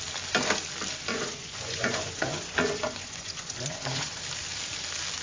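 Oil sizzling in a frying pan around scrambled egg, with a spatula scraping and stirring in several short strokes. About four seconds in, cooked rice is tipped into the hot oil and the sizzle settles into a steady hiss.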